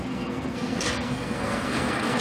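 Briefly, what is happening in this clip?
Steady machine hum with a few sharp metallic knocks as a steel gas cylinder is handled on a cylinder blaster's lift.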